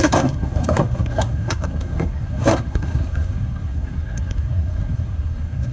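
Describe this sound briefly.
Crop-A-Dile hole punch being worked on a metal bottle cap.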